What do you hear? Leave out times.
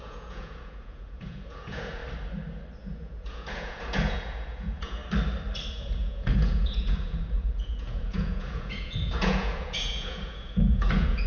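A squash rally: the ball cracks off the rackets and smacks against the court walls again and again, with short shoe squeaks on the wooden floor.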